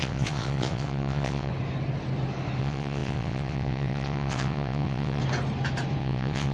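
Airbus A319 airliner cabin noise: a steady low hum over an even rush of air, with scattered light clicks and knocks.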